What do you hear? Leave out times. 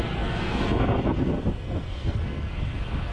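Motorbike taxi scooter running on the move, heard from the pillion seat with wind buffeting the microphone.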